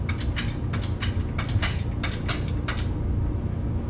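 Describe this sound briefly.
Hydraulic floor jack being pumped by its long handle, giving runs of sharp metallic clicks and clanks as it raises an ATV. A steady low hum runs underneath.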